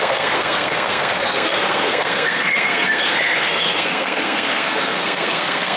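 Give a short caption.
Running stream: a steady rush of water flowing over stones, with small gurgles and splashes here and there.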